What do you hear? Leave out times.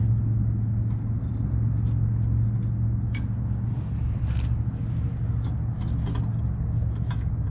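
A steady low mechanical hum throughout, with a few light metallic clicks and scrapes of a wrench and bolts as a gas-tank bracket is fitted back onto a snow blower engine.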